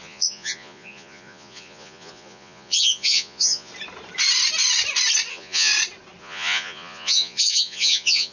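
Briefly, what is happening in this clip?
A flock of lovebirds (peach-faced and Fischer's types) giving short shrill chirps in scattered bursts.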